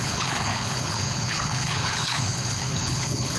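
Steady high-pitched buzzing of an insect chorus, crickets or cicadas, with a short falling squeak near the start and a brief scuff about one and a half seconds in.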